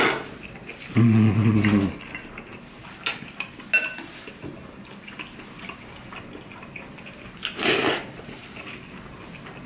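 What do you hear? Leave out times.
Wooden chopsticks and a ceramic spoon clicking and scraping against a ceramic ramen bowl.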